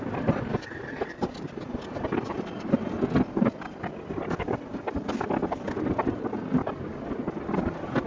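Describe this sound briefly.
Distant fireworks going off over a city: a continuous rumble of many bangs and crackles, with sharper pops standing out now and then.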